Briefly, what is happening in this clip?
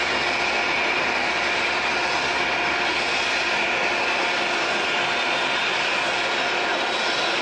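Steady whine and rush of an Airbus A320 jet airliner on the ground, with several high tones held at an even level.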